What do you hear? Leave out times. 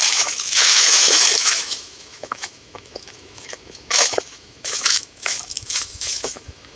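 Dry fallen leaves and brush rustling and crunching underfoot in bursts, with scattered small snaps of twigs.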